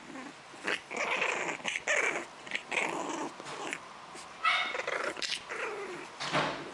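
French bulldog puppies play-fighting, growling and yipping in short irregular bursts from about a second in, with a brief high cry around the middle.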